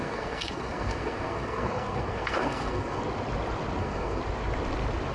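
Steady rush of a shallow river flowing, with a few faint short clicks about half a second in, near the middle and near the end.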